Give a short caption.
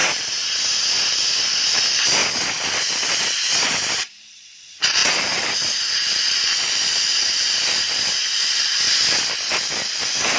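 Gas cutting torch hissing steadily as it cuts through a rusty steel plate.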